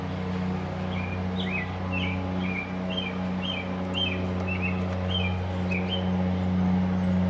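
A songbird sings a quick run of short chirps over a steady low hum.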